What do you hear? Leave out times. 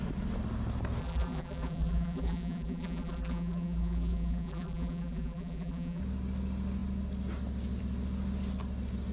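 Drain jetter's engine running steadily with a low hum.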